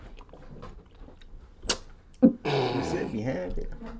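Close-up eating sounds of fried chicken wings being bitten and chewed, with small mouth clicks and one sharp click about two seconds in. A low murmuring voice comes in near the end.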